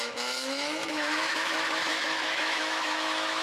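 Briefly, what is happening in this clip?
Tuned BMW drift car doing a burnout.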